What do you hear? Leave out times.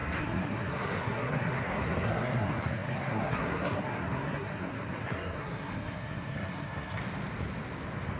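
Diesel engines of fire engines and a city bus driving through an intersection in a slow convoy: a steady low engine drone with tyre and road noise, and no sirens.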